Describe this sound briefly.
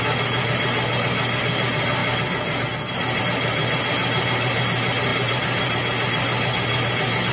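Serdi 60 valve-seat machine's spindle running as a counterbore cutter machines an aluminium cylinder head out from .800 to .980 inch, a steady whirring with a few fixed tones over a low hum.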